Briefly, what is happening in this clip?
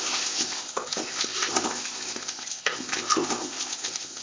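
Chicken curry with whole onions sizzling in a metal pot, stirred with a wooden spatula.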